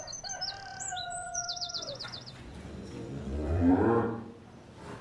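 Birds chirping for the first couple of seconds, then a cow mooing once: a long, low call that swells, rises in pitch and is loudest about four seconds in.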